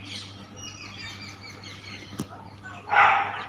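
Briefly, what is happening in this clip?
Birds chirping now and then.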